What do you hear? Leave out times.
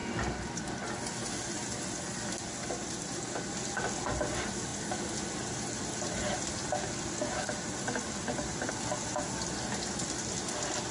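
Chopped garlic and diced onion sizzling in butter in a frying pan, with a spatula scraping and stirring in the pan several times.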